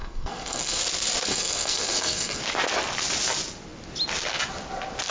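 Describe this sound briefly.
Bird seed poured from a cup onto a concrete porch floor.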